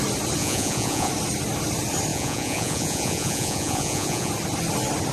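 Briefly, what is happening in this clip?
Steady rumble of an MTR M-train heard from inside the passenger car as it runs, with wheel and running-gear noise and a faint steady hum.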